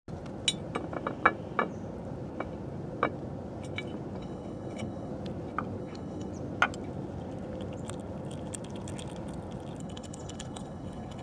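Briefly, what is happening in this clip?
Small animal feeding at food put out on a window sill: scattered sharp taps and clicks.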